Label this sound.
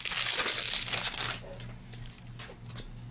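card pack wrapper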